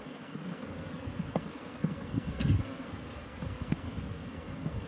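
Honeybees buzzing steadily around an open hive, with a few clicks and knocks from a knife working the wooden top bars, the knocks heaviest about two to three seconds in.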